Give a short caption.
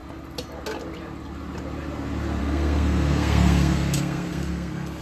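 A motor vehicle drives past close by on the street.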